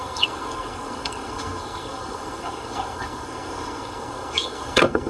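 A few faint, high, short bird chirps. About a second before the end there is one sharp, loud knock.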